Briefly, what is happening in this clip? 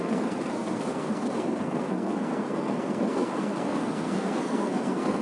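Motorcycle riding along at a steady pace: a steady mix of engine and wind noise on the microphone, with no change in speed.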